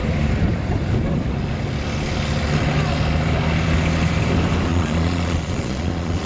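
Farm tractor engine running steadily under heavy load as the tractor pulls a weight sled down the track.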